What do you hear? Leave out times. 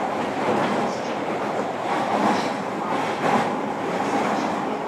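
JR Kyushu 305 series electric train running, heard from inside a motor car.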